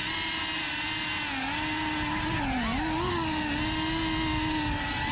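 3.5-inch cinewhoop FPV drone's motors and ducted propellers whining, the pitch dipping and rising as the throttle changes. Near the end there are a few sharp knocks, and the whine cuts off suddenly as the drone comes down on the floor.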